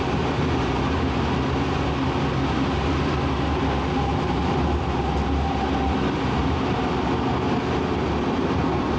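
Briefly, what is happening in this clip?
London Tramlink tram running along the rails, heard from the driver's cab.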